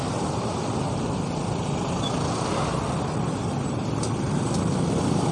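Motorcycle engine running steadily at low speed in slow, dense traffic, with the surrounding road and traffic noise of other motorcycles and a bus.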